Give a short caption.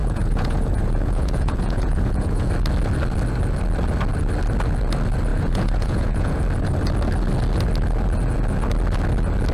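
Road noise of a car driving on a gravel road, heard from inside the car: a steady loud rumble of tyres on loose gravel, with many small irregular clicks and rattles throughout.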